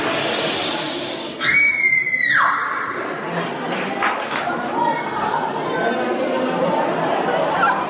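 Audience of schoolchildren chattering and shouting in a hall, with one loud, high-pitched held sound about a second long that drops away at its end, followed shortly by a couple of sharp knocks.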